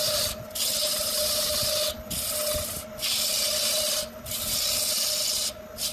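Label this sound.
wood lathe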